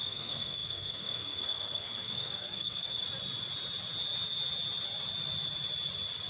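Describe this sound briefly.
Insects droning steadily in a high, thin continuous tone over a low, even background rumble.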